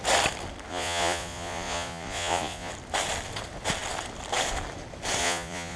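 Footsteps crunching through a thick layer of dry fallen leaves, a soft step about every two-thirds of a second.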